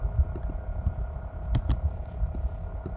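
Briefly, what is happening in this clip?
Keyboard typing.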